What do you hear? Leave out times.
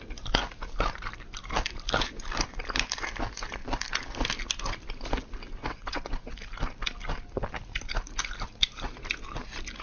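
Close-miked eating sounds from a raw red prawn: wet chewing, sucking and crunchy bites, with a dense run of small clicks and crackles.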